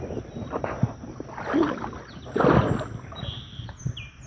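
Creek water swishing and sloshing in a few surges as someone wades through the shallows, the loudest surge about two and a half seconds in.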